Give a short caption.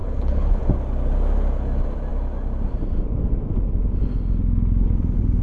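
Motorcycle engine running steadily while riding along, with wind and road noise on the microphone.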